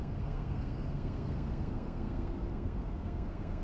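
Bajaj Dominar motorcycle being ridden at speed: a steady rush of wind over the on-bike microphone with the engine's drone underneath.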